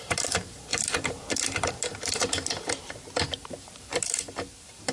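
Ratchet wrench clicking in short, irregular bursts as it runs down the nuts holding a Lambretta gearbox cover plate, not yet fully tightened.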